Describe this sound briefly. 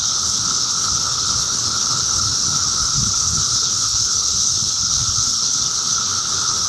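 Dense chorus of Brood X periodical cicadas in a tree, a loud unbroken drone made of a high buzzing band with a lower steady hum beneath it.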